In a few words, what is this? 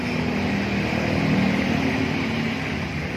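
bus engine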